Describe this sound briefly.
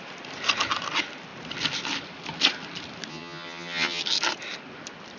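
A knife filleting fish on a wooden cutting board: irregular scrapes, crackles and taps as the blade cuts through the fish and meets the board.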